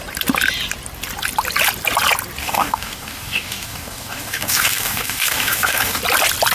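Hands working in the mud and shallow water of a small muddy pool: irregular splashes, sloshes and squelches, busiest a little after the middle.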